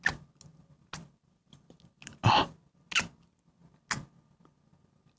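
A man kissing: seven short, wet kissing smacks, spaced roughly a second apart, a couple of them a little longer.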